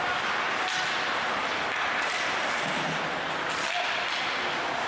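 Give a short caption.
Ice hockey play: a steady wash of skates and rink noise, broken by a few sharp clacks and thuds of stick, puck and boards, with faint shouts.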